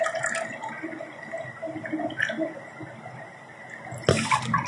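Apple juice poured from a jug into a glass, trickling and gurgling unevenly. A short, sharp knock comes near the end.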